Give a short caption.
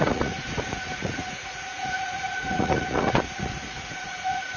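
Tornado winds gusting in repeated loud surges, over a steady high whistle-like tone held throughout.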